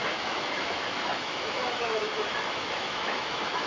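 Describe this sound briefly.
Wine bottling line running: a steady, dense mechanical noise from the filling machine and conveyor, with occasional faint clinks of glass bottles.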